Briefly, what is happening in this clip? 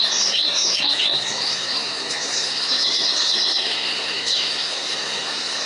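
Songbirds singing.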